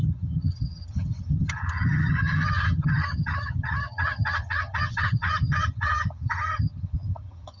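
Red junglefowl calling: a drawn-out harsh call, then a run of short clucking cackles at about three a second that stops near the end, over a low rumble on the microphone.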